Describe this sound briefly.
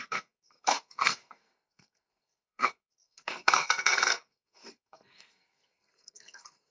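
Wet hands scooping and squeezing a lump of fresh butter in the buttermilk left from churned yogurt, in an enamel pot: splashes, squelches and buttermilk dripping back into the pot.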